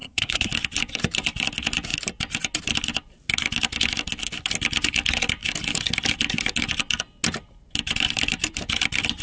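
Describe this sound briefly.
Computer keyboard typing, a fast, dense stream of keystroke clicks broken by a few short pauses.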